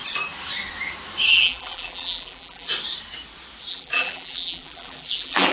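Metal spoon clinking against a small porcelain bowl while eating: four sharp clinks, the loudest near the end.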